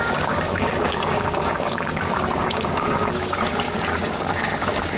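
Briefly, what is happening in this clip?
Thick tamarind fish curry boiling hard in an open pan, a steady bubbling with many small pops.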